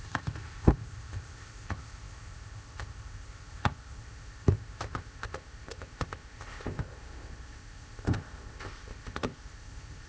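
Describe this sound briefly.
Clicks and knocks from switches and trim in a 2013 Honda CR-V's cabin over a steady low hum, with a faint power-window motor running at times.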